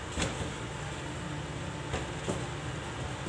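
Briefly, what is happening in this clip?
Steady low background hum, with a few soft knocks as hands press and shape a lump of bread dough on a stainless steel worktable.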